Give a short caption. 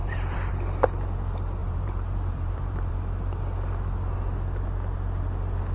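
Steady low rumble and hiss of outdoor background noise.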